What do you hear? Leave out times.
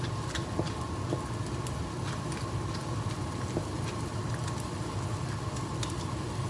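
Gloved hand squeezing and mixing a wet batter of grated zucchini and gram flour in a stainless steel bowl: faint squishing and small clicks over a steady low hum.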